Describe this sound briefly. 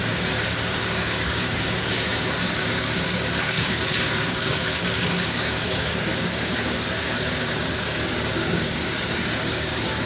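Handheld shower running steadily, spraying water into a bathtub and over a small dog being rinsed: an even, unbroken hiss of falling water.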